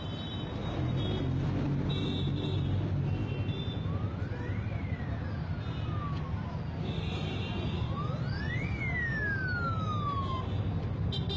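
A siren wailing twice, each cycle rising in pitch and then falling slowly, over a steady rumble of street traffic.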